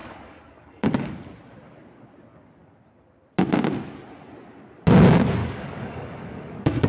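Aerial firework shells bursting overhead: five sharp booms, each trailing off in a rolling echo, the loudest about four and a half seconds in.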